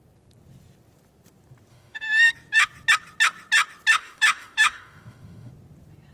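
Hand-held turkey call worked by a hunter: one drawn-out lead-in note, then a run of seven sharp, evenly spaced yelps, about three a second.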